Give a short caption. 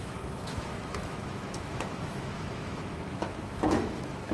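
Honda HR-V engine idling steadily.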